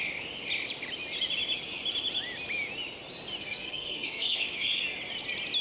Beaufort, France - Birds waking up during summer time
They began 4:38 AM ! I'm sleeping outside, a great night just left alone on the green grass. And... ok, it's summer time and they began early ! Smashed, I just have a few forces to push on... and let the recorder work. It's a beautiful morning with blackbirds.